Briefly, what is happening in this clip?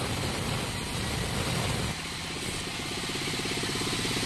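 Sawmill band saw running and ripping a bark-edged wood slab lengthwise, a loud steady cutting noise.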